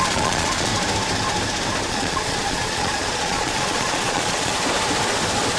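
Jaw crusher running with rock and soil being fed into its crushing chamber: a steady mechanical noise with a faint whine.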